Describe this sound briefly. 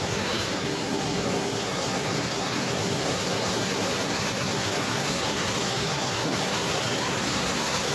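Small waves breaking and washing over a rocky shoreline close by: a steady rush of surf.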